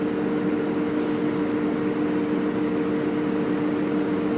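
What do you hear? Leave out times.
Road-crew paving machinery running, a steady mechanical hum with two constant tones over an even rumbling noise.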